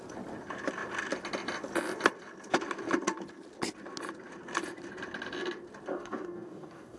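Sailboat sheet winch ratcheting, with irregular sharp clicks and knocks as the crew work the lines, over a steady background hiss.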